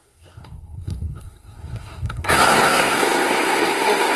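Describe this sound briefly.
Cordless electric chainsaw cutting a small log, with a high whine over the chain noise.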